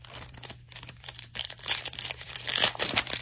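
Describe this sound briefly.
Plastic trading-card pack wrappers crinkling and cards being handled by hand.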